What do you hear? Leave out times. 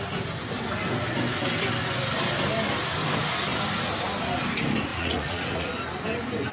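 Steady, noisy din of a busy street food stall with people talking over it.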